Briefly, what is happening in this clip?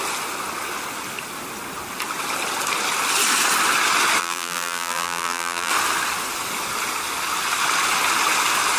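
Small sea waves washing against a rocky shore.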